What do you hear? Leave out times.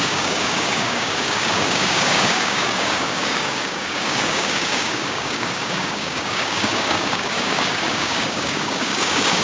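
Sea water rushing and splashing along the hull of a sailing yacht under way, mixed with wind on the microphone.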